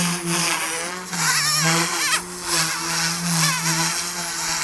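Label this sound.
RC helicopter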